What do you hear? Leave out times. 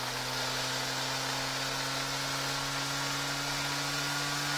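Black & Decker string trimmer's universal series-wound motor spinning with its nylon line, its whine rising steadily in pitch and getting louder as the supply voltage is turned up toward its 230 V rating and the speed climbs from about 3,700 to 10,000 rpm.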